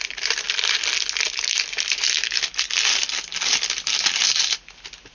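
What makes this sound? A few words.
plastic bag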